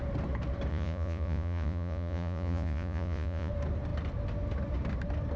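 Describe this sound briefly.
Log flume boat riding up the ride's lift: a steady mechanical rumble and whine with a constant run of sharp clicks and clacks from the lift mechanism.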